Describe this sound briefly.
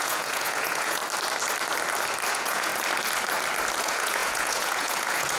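Concert audience applauding steadily, a dense patter of many hands clapping.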